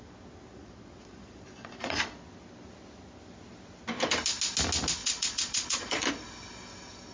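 Gas stove burner's igniter clicking rapidly, about seven sharp clicks a second for some two seconds, until the burner lights, followed by a faint hiss of the gas flame. A short soft knock comes about two seconds in, before the clicking.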